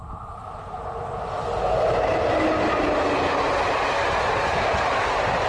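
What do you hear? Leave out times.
Czech class 363 electric locomotive and its passenger coaches passing close by.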